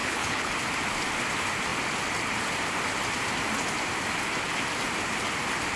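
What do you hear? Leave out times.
Heavy rain falling steadily, an even wash of countless drops with no let-up.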